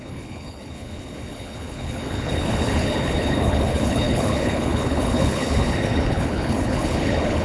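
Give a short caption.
Northern Class 156 Sprinter diesel multiple unit running slowly into the platform: underfloor diesel engines and wheels rumbling on the rails, with thin high wheel squeal as the carriages pass.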